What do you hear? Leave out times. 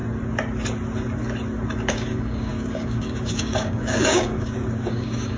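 Rustling and light knocks of gloved hands handling a leather handbag and the cardboard tubes stuffed inside it.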